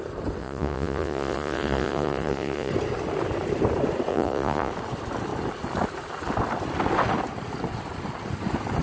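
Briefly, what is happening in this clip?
Riding noise of a motor scooter moving along a road: wind rushing over the microphone, with tyre and engine noise underneath.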